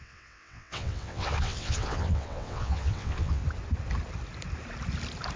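Wind buffeting the microphone with a low, uneven rumble, over the rustle and slosh of weeds being pulled out of flooded paddy mud by hand. It starts about a second in and cuts off suddenly at the end.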